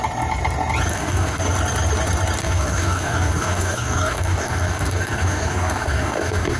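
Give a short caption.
KitchenAid stand mixer's motor running steadily, its flat beater turning through thick banana bread batter in a stainless steel bowl.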